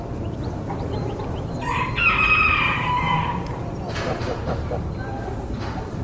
Via 1° Maggio, Bernate VA, Italia - La comunita di oche